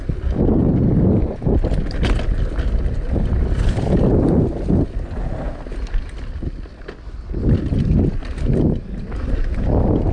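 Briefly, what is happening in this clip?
Downhill mountain bike ridden fast over a dirt forest trail: a rushing, surging rumble of air on the camera microphone and tyres on dirt, with the bike rattling and a few sharp knocks as it hits bumps.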